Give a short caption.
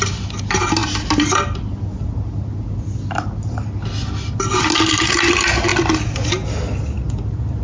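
Parts of a plastic water bottle being handled: the handle, strap and small plastic straw pieces click, clatter and rustle against a table in several short bursts, over a low steady hum.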